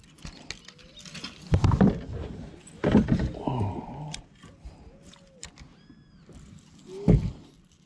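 Fishing tackle being handled in a plastic kayak: small clicks and rattles from a spinning reel and lure, and three dull knocks, about one and a half seconds in, a second later, and near the end.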